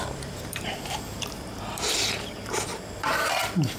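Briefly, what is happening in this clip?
Metal spoon and fork scraping and clinking on a ceramic plate while fried instant noodles are gathered and scooped: short scrapes.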